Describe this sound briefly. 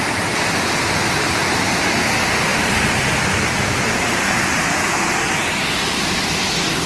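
Steady machinery noise with a strong, even hiss, from a running optical colour sorter and the processing-plant machinery around it.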